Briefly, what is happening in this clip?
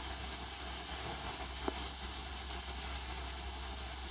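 Steady outdoor background drone: an even, high-pitched hiss with a low rumble underneath, unchanging throughout, with no distinct bird calls.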